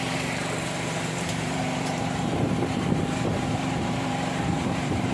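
Portable gasoline generator's engine running steadily with an even hum, turning a little rougher about two seconds in.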